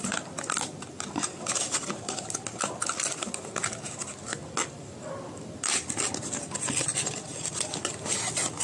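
Paperboard cosmetics carton being handled and opened by hand: scattered light clicks, rustles and scrapes of card, with one louder click about five and a half seconds in.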